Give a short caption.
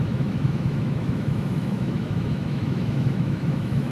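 Cabin noise of a Shinkansen bullet train running at about 290 km/h: a steady low rumble with a lighter hiss over it.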